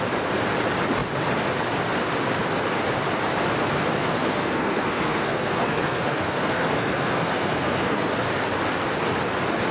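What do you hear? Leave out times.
Whitewater rushing steadily as one even, unbroken wash of water noise.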